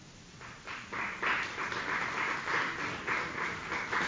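Audience applauding, starting about a second in: a dense, irregular patter of many hand claps.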